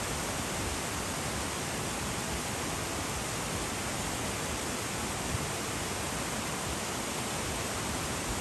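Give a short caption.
Steady rush of a mountain creek cascading over boulders below a tall waterfall, whitewater spilling down rock steps.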